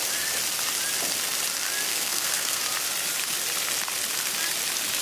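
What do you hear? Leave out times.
Splash-pad water jets spraying and pattering onto the wet deck: a steady hiss of falling water.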